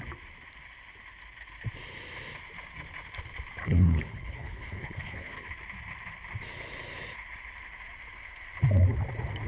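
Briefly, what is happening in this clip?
A diver breathing through a regulator underwater, heard in turns.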